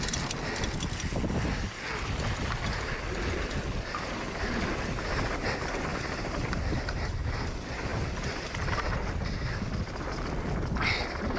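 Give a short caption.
Wind buffeting the GoPro microphone on a mountain bike descending a dirt singletrack, under tyre rolling noise and the rattle of the bike, with a few sharper clatters. The bike is being ridden on a tyre that has just gone flat.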